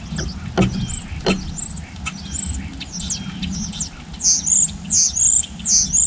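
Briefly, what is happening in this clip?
Scattered sharp clicks and knocks from fishing gear on a boat deck over a steady low hum.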